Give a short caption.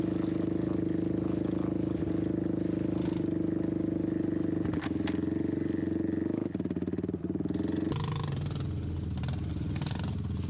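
An ATV engine running under throttle while being ridden.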